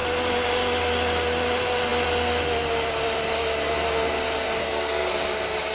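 Twin electric motors spinning the jet drive impellers of a DIY electric surfboard, running with a steady high-pitched whine over a rushing hiss of water and air; the pitch dips slightly about two and a half seconds in.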